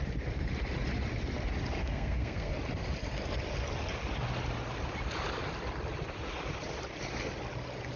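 Wind rumbling on the microphone over the wash of sea waves.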